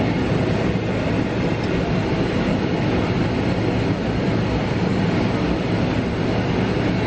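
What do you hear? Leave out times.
Steady cabin noise of a Boeing 777 taxiing: its jet engines running at idle with a low hum and a continuous rumble from the wheels rolling along the taxiway.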